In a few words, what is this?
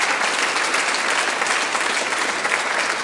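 applause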